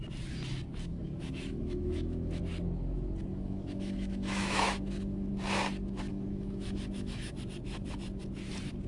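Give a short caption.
Green oil pastel scribbling on lined notebook paper in quick, short, faint strokes, shading in leaves.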